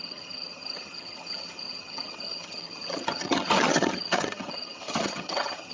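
Crickets chirping in a fast, even pulse about four times a second, with a second steady high trill beneath. A few brief louder noises break in about three and five seconds in, the first the loudest.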